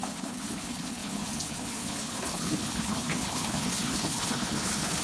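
Tomato sauce being poured into a Dutch oven of cooking vegetables, over a steady low rumble, with a few faint clicks.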